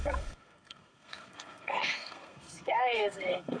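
A voice exclaiming from about three seconds in, after the background cuts out abruptly about half a second in and leaves a near-silent gap.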